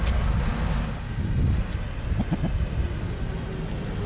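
A small hatchback car's engine running as it drives off, under a heavy low rumble of wind on the microphone.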